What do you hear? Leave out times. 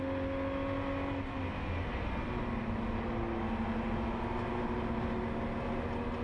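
In-cabin sound of a BMW E30 race car at speed: the engine runs loud under load, its pitch slowly rising and dipping, over heavy road and wind rumble.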